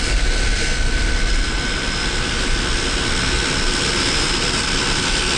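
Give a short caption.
Lancair Evolution's Pratt & Whitney PT6A turboprop taxiing: a steady high turbine whine over the propeller's drone.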